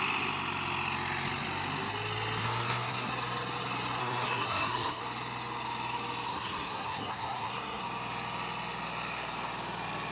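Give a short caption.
Massey Ferguson 260 tractor's three-cylinder diesel engine working hard under load, pulling a heavily loaded sand trolley through soft sand.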